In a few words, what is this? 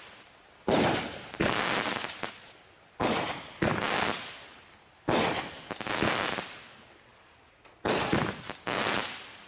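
fireworks cake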